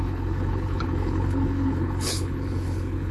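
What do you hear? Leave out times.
JCB 3DX backhoe loader's diesel engine running steadily while the backhoe digs and dumps soil into a tractor trolley.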